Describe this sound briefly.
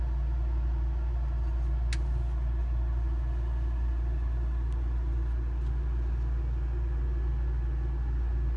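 Steady low electrical hum with a few sharp clicks over it: an Egyptian uromastyx crunching dry red lentils.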